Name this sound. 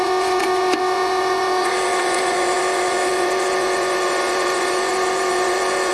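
hum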